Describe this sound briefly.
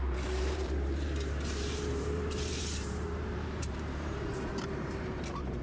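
Heavy earthmoving machine working: its diesel engine runs with a deep steady rumble, and a hydraulic whine rises and falls.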